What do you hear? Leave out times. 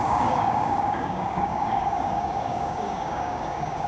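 Running noise of a Kawasaki–CSR Sifang C151B metro train heard inside the car in a tunnel: a steady rush of wheels on rail with a strong mid-pitched hum.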